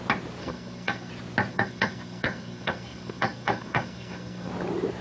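Chalk tapping and clicking against a blackboard while numbers and symbols are written: about a dozen sharp, unevenly spaced taps over about four seconds, then it stops.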